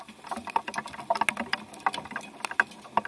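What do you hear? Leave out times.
Rain dripping and pattering: a dense, irregular run of sharp drop impacts.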